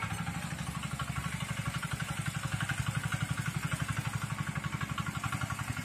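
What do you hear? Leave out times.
Field Marshal 5 hp single-cylinder diesel engine of a homemade walk-behind mini tractor running steadily under load as it pulls a furrowing plough through soil.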